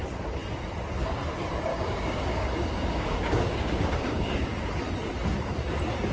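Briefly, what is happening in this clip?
Container freight wagons rolling past at speed.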